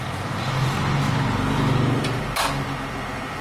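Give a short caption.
Typing on the IBM PC 5150's keyboard, a Model F buckling-spring board, in three short bursts of key clicks: the BASIC LOAD command being entered to load a program from cassette.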